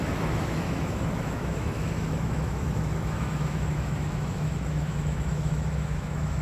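Steady low vehicle rumble with a constant hum, mixed with wind noise on the microphone.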